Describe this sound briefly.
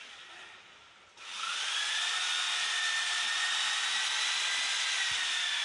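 A power tool whining in two runs: a short one whose pitch sinks as it slows.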